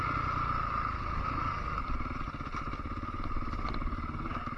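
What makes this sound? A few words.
dirt bike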